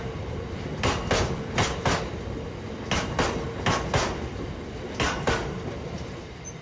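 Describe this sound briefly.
Freight train wagons rolling past, their wheelsets clicking over the rail joints in quick groups, over a steady rumble.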